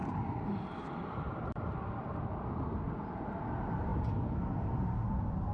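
Steady low outdoor rumble that runs unbroken under the fight with the fish.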